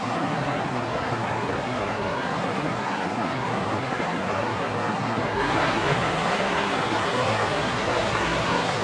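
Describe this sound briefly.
Shallow stream rushing over a rocky bed: a steady wash of water noise.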